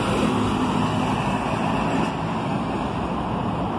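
Diesel coach bus driving past close by with a low, steady engine note and road noise. The engine sound weakens after about two seconds as the bus pulls away.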